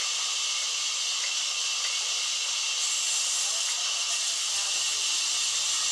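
Sawmill band saw ripping a long wooden slab as it is pushed through the blade: a loud, steady, high hiss.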